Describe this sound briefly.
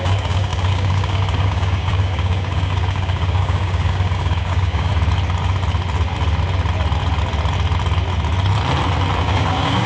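Super stock 4x4 pulling truck's engine running loud and steady with the truck hooked to the sled.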